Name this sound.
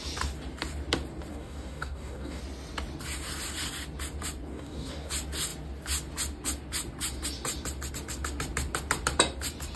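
spoon and bowl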